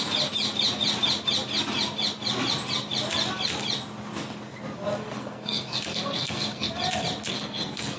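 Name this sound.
bird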